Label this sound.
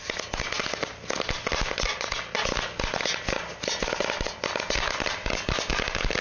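firecracker string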